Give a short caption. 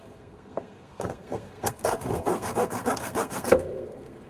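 A hand tool scraping and sawing at a rough, dry figure, in runs of quick strokes.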